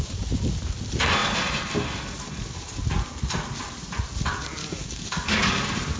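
Flock of merino ewes running over dry grass: irregular hoof thuds with bursts of rustling as they brush through the grass.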